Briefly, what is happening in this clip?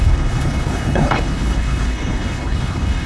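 Steady low rumble of background traffic.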